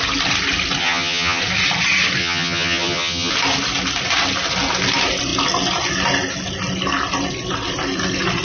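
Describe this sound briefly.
Curry leaves and green chillies sizzling in hot oil in a kadai, with a metal spoon stirring through them and a few sharp clicks.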